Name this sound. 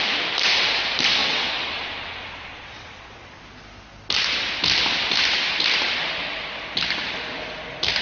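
pelota ball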